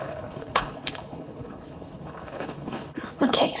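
A person biting into a cookie and chewing it, with two sharp crunches about a second in.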